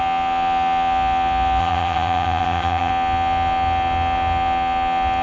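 Air pump of an SDT 201 smoke leak detector running with a steady hum, a single constant tone with overtones, while the switched-on machine warms up to start producing smoke.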